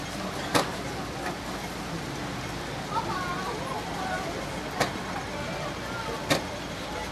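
Busy shop ambience: a steady background hum with faint distant voices and three sharp clicks, about a half, four and a half and six seconds in.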